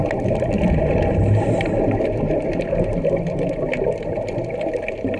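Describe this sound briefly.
Muffled underwater sound of scuba divers breathing through their regulators.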